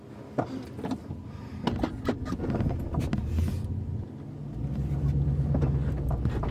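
Scattered clicks and knocks in the cab, with a Toyota Tundra's 4.7-litre V8 running underneath; the engine note grows louder and steadier about two-thirds of the way in. The engine has just been fitted with new 12-hole fuel injectors.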